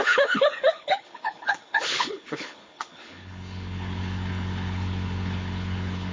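Laughter and a few spoken words, then, about three seconds in, a small portable generator's engine comes in and runs with a steady low hum.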